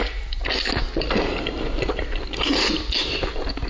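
Biting into and chewing a thick slab of braised pork belly close to a clip-on microphone, with irregular mouth clicks and smacks.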